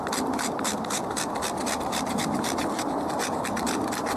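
Knife blade scraped rapidly back and forth over birch bark, an even run of rasping strokes several times a second, shaving off fine bark tinder.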